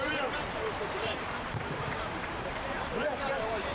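Players shouting across a small outdoor football pitch, with a single dull thud of the ball being struck a little under halfway through.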